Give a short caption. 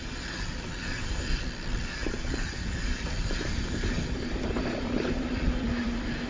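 Santa Cruz 5010 mountain bike rolling down a dusty dirt singletrack: tyre rumble and the frame and parts rattling over small bumps.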